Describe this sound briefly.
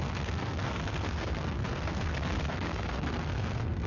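Heavy wind buffeting on the microphone of a moving vehicle: a loud, steady, unbroken rumble that drowns out any other sound.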